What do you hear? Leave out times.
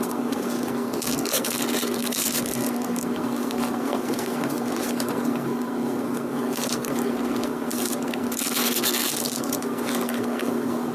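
Hands handling a new leather backpack: scattered light clicks and taps, with short bursts of crinkling from the tissue wrapped around its zipper pulls, over a steady low hum.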